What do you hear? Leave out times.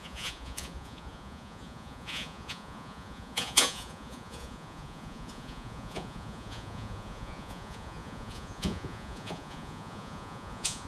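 Scattered metallic clicks and clinks of a spanner working the steel adjustment bolts of a belt grinder.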